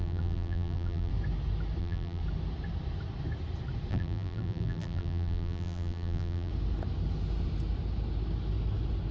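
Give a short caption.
Steady road and engine rumble inside the cabin of a car driving on a wet, snowy highway.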